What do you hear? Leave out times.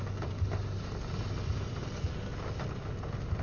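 Steady low hum of a parked car idling, heard from inside the cabin, with occasional faint ticks.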